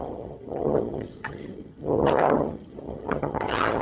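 A large mylar (polyester film) sheet flexing and swishing as it is carried and laid onto a mounting table, with a louder whooshing wobble about two seconds in.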